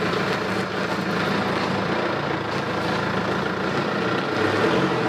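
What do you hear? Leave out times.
Hyundai Trajet minivan's engine running steadily as the van pulls out of a parking space at low speed and drives off.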